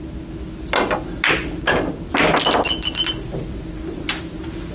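Billiard balls on a pin-billiards table clicking: three sharp knocks about half a second apart, then a quick rattle of hard clicks with a ringing note, and a single click near the end.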